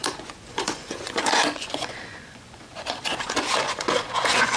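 A paper box of sheet masks being opened and handled, its paper and the packets inside crinkling and rustling in a run of short sharp crackles, busiest about one and a half seconds in and again from about three seconds in.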